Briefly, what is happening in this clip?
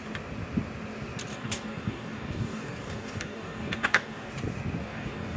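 Small clicks and handling noises of insulated wires being held and positioned for soldering, over a steady low hum.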